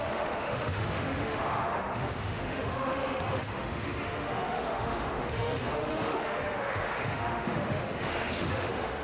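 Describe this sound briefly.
Several basketballs bouncing on a hardwood gym floor, many overlapping strikes at an uneven rhythm, with short sneaker squeaks and a murmur of many voices echoing in a large gym.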